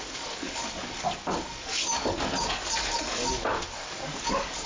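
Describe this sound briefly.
Barn stall sounds: a weanling Paint Horse colt shifting his hooves in straw and dirt bedding while being handled, with scattered rustles and knocks and a few short animal calls.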